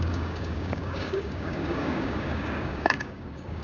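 A steel socket on a long bent wrench bar clinks against the hub bolts of a truck's rear wheel, once sharply with a short ring about three seconds in, over a steady low hum.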